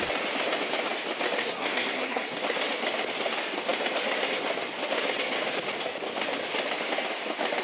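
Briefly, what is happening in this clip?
Freight train's container wagons rolling past, wheels clacking rhythmically over rail joints.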